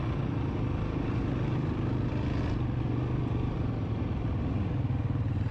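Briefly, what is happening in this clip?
Dirt bike engine running while riding, heard close up from the bike itself, its note wavering up and down with the throttle over a steady rushing noise.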